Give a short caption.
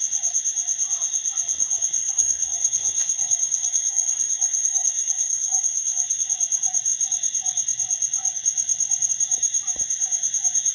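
Crickets trilling steadily in a high, fast-pulsing chorus.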